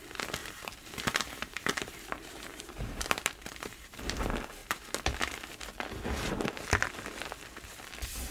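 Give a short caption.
Hands crushing and crumbling soft reformed blocks of gym chalk in loose chalk powder, giving irregular crunching and crackling with many small clicks.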